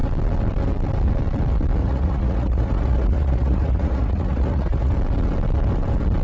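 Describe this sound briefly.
Onboard sound of an FPV flying wing in flight: a steady rush of wind and airframe buffeting with the steady drone of its motor and propeller.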